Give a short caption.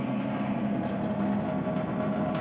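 Reverse-osmosis water purifier's booster pump humming steadily while a thin stream of reject water from its drain line splashes into a stainless steel sink.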